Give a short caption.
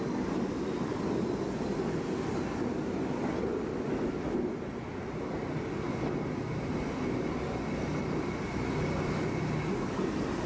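R68A subway train pulling into an underground station and slowing along the platform: a loud continuous rumble and clatter of steel wheels on rail.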